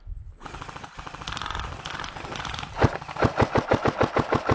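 Airsoft electric gun firing on full auto: a fast mechanical rattle that gets louder, ending in a loud run of sharp shots at about seven a second that stops abruptly.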